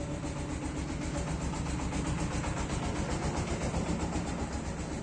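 Loudspeakers driven by an NX Audio MT-1601 power amplifier on test, playing loud audio with a fast, even pulsing beat over a steady low hum.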